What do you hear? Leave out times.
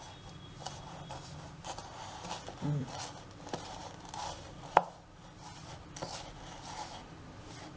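A spoon scraping and stirring crumbly wheat-and-rice-flour dough in a plastic bowl, in irregular strokes.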